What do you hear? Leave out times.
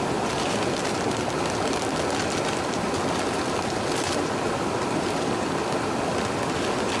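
Wood campfire crackling with scattered pops.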